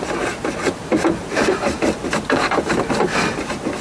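Plastic gauge-cluster trim of a 1991 Mazda Miata being worked into the dash by hand: irregular light plastic clicks and knocks with rubbing and scraping between them.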